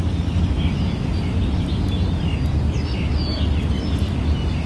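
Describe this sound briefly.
Outdoor ambience cutting in abruptly a moment in.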